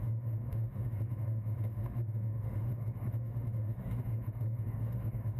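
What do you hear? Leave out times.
Loud, steady low rumble from a bicycle riding on a wet street, heard through a handlebar-mounted GoPro Hero 2 camera housing: road vibration and wind buffet the muffled microphone.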